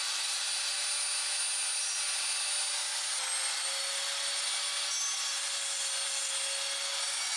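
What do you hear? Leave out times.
Makita trim router switched on, spinning up quickly to a steady high whine while it cuts into a small hardwood block.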